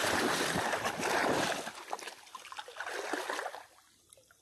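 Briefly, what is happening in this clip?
Water splashing and sloshing as a Doberman wades and swims through muddy floodwater, coming in surges.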